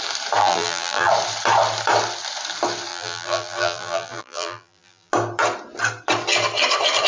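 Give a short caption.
Eggs frying in oil in an aluminium kadai, sizzling, while a metal spoon stirs and scrapes them around the pan with repeated clicks and scrapes against the metal.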